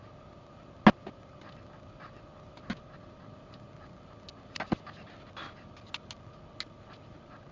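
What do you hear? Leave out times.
Small clicks and knocks of plastic model-car parts and hand tools being handled on a desk mat.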